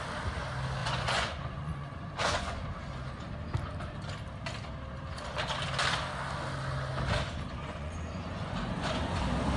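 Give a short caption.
Peterbilt 320 automated side-loader garbage truck running on compressed natural gas.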